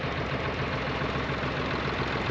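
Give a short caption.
Zetor 3011 tractor's two-cylinder diesel engine idling steadily.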